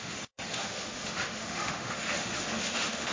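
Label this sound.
ambience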